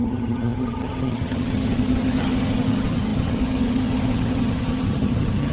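Central air-conditioning condenser unit running during its soft-started start-up: the condenser fan pushing air with a steady electric hum underneath. The rush of air grows louder about two seconds in, and the sound cuts off suddenly just before the end.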